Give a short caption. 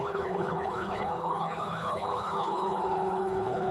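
Emergency vehicle sirens.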